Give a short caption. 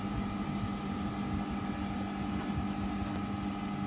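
Carrier 38QCA065 air conditioner outdoor unit running with a steady hum, with a few sharp clicks.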